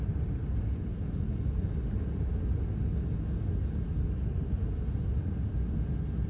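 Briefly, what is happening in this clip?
Airbus A380 cabin noise on final approach: a steady low rumble of the engines and rushing air, heard from inside the cabin.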